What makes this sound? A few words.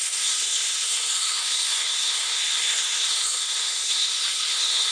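hammer and anvil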